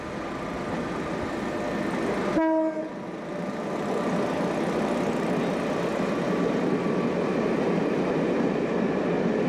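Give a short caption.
British Rail Class 87 electric locomotive hauling InterCity coaches past.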